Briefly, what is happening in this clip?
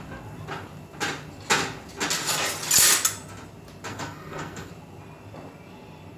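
Kitchen clatter: a few sharp knocks and clicks.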